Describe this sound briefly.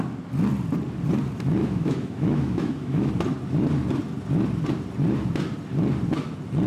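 Race car engine revved in neutral, the throttle blipped over and over in a quick, regular rhythm, each rev rising and falling in pitch.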